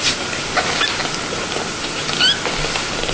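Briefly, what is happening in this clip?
Newborn kittens giving short, high, squeaky mews, about half a dozen scattered through, one rising in pitch, over faint soft clicks and rustling.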